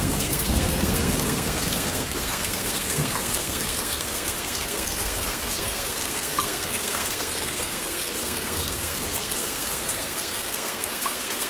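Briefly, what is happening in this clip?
Steady rain falling.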